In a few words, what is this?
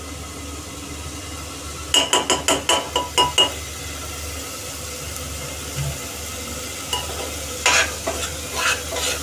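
cooking utensils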